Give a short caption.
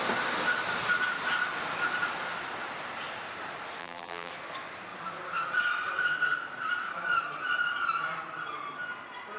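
EU07 electric locomotive passing close at low speed.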